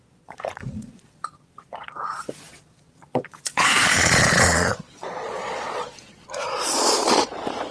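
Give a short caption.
Eating sounds.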